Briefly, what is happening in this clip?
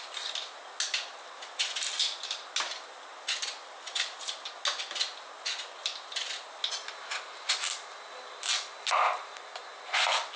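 Chef's knife cutting vegetables on a cutting board: a few separate cuts through potato.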